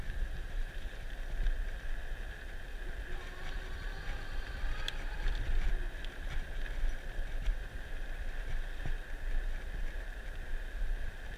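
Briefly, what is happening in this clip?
Rad Runner Plus electric bike riding along a paved path: wind buffeting the microphone as a gusting low rumble, over a steady thin high whine.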